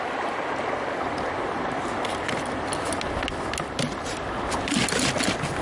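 A plastic bottle being handled, uncapped and poured, giving a string of sharp plastic clicks and taps from about two seconds in, thickest near the end. Behind them runs a steady rush of river water.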